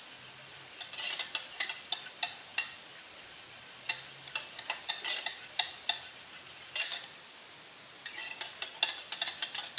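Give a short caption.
Wire whisk beating a thin cornstarch mixture in a nonstick saucepan, the wires clicking and scraping quickly against the pan to dissolve the cornstarch.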